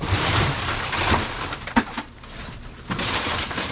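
Plastic garbage bags and cardboard rustling and crunching as a person steps on and rummages through them, in two long bursts with a sharp knock about two seconds in.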